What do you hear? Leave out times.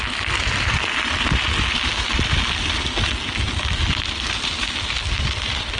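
Bicycle tyres rolling over a dirt and gravel trail: a steady crackling crunch full of small ticks, over a low rumble from the moving bike.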